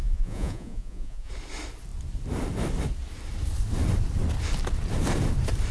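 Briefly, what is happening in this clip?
Wind rushing over the microphone of a paraglider pilot in flight, a loud, uneven low rumble that rises and falls with the gusts of airflow.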